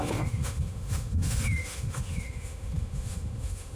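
Low rustling and crunching of water buffalo grazing in dry grass, with a bird repeating a short downward-sliding chirp about once a second. A brief voice is heard near the start.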